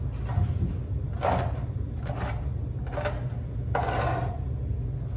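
A chef's knife chopping sweet peppers on a cutting board: four sharp knocks of the blade against the board, about one every second, over a steady low hum.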